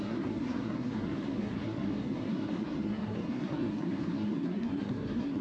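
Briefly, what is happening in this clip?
Dirt late model race cars' V8 engines running loudly and steadily in the pits.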